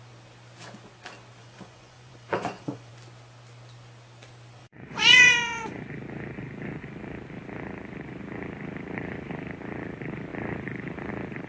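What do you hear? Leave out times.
Clear plastic bag of Christmas baubles crinkling and rattling as a cat paws and pushes it, with many sharp clicks of the baubles knocking together.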